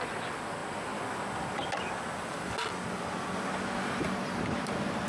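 Sharp plastic clicks from an RC speedboat's hatch and hull being handled as the hatch latches are turned and the cover comes off: two quick clicks just under two seconds in, then a third about a second later.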